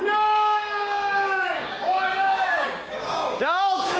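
A man's voice shouting long, drawn-out calls over a crowd in a hall, in time with a wrestling referee's count-out: one long held call, a shorter one, then a rising one near the end.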